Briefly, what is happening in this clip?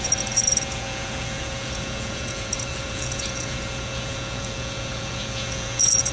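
Steady mechanical hum.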